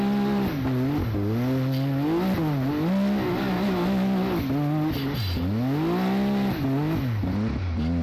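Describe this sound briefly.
Can-Am Maverick X3 side-by-side's turbocharged three-cylinder engine revving hard.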